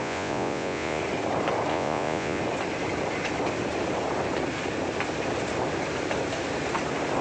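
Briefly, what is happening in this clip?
Nilgiri Mountain Railway toy train running along its metre-gauge track, heard from on board.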